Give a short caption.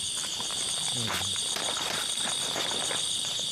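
Steady chorus of forest insects.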